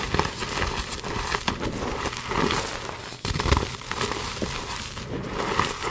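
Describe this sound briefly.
Hands crumbling and squeezing pressed gym chalk into loose powder: a continuous dry crunching and crackling, with frequent sharp snaps as chunks break apart.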